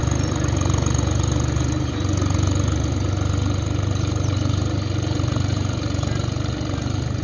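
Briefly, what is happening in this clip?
Tractor engine running steadily under load while pulling a disc harrow through a field, slowly fading as the tractor moves away.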